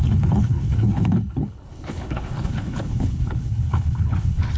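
Wind and water around a small paddled outrigger canoe on the sea: a steady low rumble with small splashes and knocks, easing briefly about one and a half seconds in.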